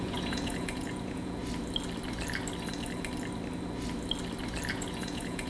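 Thin stream of cane liquor poured from a small plastic bottle onto ice in a glass: a faint trickle with scattered little drips.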